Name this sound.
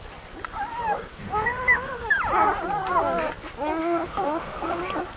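puppy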